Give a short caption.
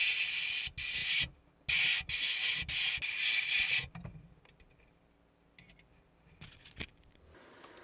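Abrasive blast gun in a sandblasting cabinet hissing as it strips rust and paint from a tin toy boat's hull.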